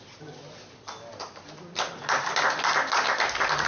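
Audience applauding: a few scattered claps about a second in, swelling to full, dense applause about two seconds in.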